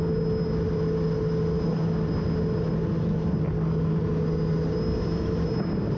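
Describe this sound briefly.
2018 Sea-Doo RXP-X 300 jet ski, its supercharged Rotax 1630 ACE three-cylinder engine breathing through a Riva Racing free-flow exhaust.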